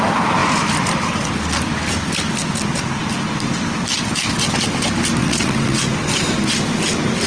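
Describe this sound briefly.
A knife scraping the scales off a whole fish on a wooden chopping block, in quick, repeated rasping strokes. A steady low hum runs underneath.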